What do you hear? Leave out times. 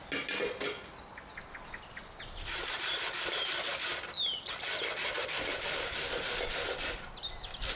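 Raw potatoes grated by hand on a metal grater into a stainless steel bowl.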